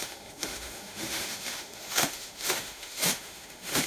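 Bubble wrap and plastic film crinkling and rustling as they are pulled off a large wrapped statue, in a series of short crackles about every half second.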